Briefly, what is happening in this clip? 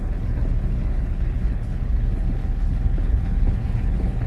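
Car driving slowly, heard from inside the cabin: a steady low engine and road rumble.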